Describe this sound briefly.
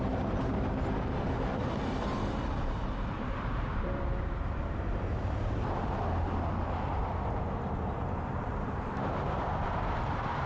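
Road traffic noise and wind rush on a bike-mounted camera as cars pass on a multi-lane road.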